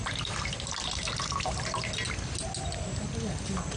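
Water dripping and trickling into a steel bowl as wet mushrooms are squeezed out by hand, with scattered small splashes and clicks.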